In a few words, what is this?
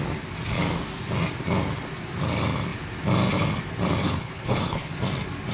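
dog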